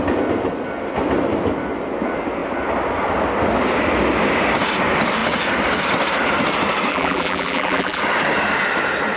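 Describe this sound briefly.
JR Hokkaido 731-series electric train accelerating.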